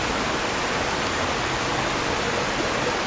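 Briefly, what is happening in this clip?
Steady rushing water noise, an even hiss with no breaks or changes in level.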